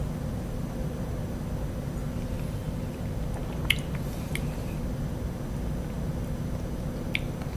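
A faint steady room hum, with a few soft wet mouth clicks from sipping and tasting whisky: two about three and a half seconds in and one near the end.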